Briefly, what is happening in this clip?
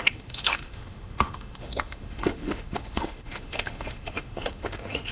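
Close-miked eating: biting and chewing chocolate-coated sweets, with many small, sharp, irregular crunches.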